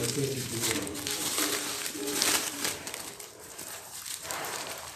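Plastic parcel wrap and packing tape crinkling and rustling as it is pulled off a pair of rubber sandals by hand. Under it, during the first two seconds, a faint steady pitched sound in the background holds a few notes, then fades.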